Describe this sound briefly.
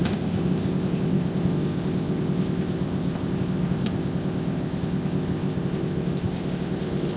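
Fishing boat's engine running steadily: a constant, loud droning hum that does not change, with a few faint clicks and knocks from work on deck.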